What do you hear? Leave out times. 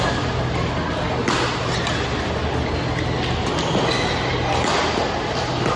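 Badminton rally.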